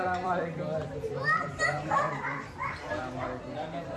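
Several people talking at once in lively, overlapping chatter, with a teenage boy's voice among them.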